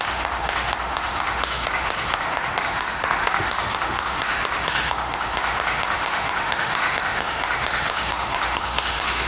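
One person clapping hands in a steady, quick rhythm of about five claps a second, stopping near the end.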